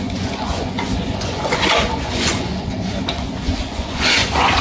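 Scattered clicks and light clatter of scooter parts being handled and pulled loose during disassembly. There is a sharp click about one and a half seconds in and a few more near the end.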